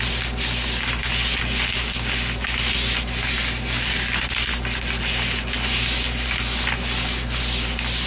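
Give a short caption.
A hand rubbing a sheet of paper pressed onto a homemade gelatin printing plate, burnishing it to pull a print: a steady run of dry rubbing strokes.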